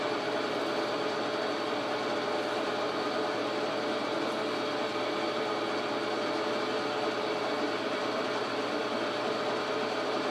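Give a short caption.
Logan metal lathe running steadily while taking a cut on a 2-inch aluminum rod, an even hum with a faint whine of several steady tones from the motor and gearing.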